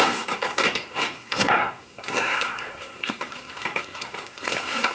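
Bayonet blade sawing through the thick plastic of an MRE pouch: a run of irregular scratchy slicing strokes and crinkling of the bag, loudest about one and a half seconds in.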